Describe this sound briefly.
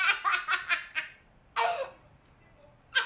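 A young child laughing hard in high-pitched bursts.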